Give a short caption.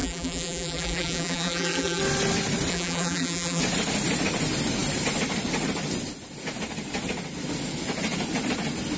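Passenger train of coaches hauled by a CC206 diesel locomotive passing close by, its wheels clattering over the rail joints under a heavy rumble.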